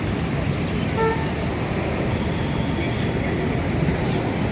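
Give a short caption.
Steady low rumble of outdoor ambience.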